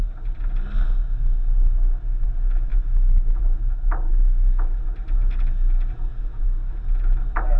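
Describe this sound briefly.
1999 Subaru Forester driving slowly over a rutted, stony dirt track: a steady low rumble of the car and its tyres on the dirt, broken by frequent knocks and clatter as the wheels drop into ruts and roll over loose stones.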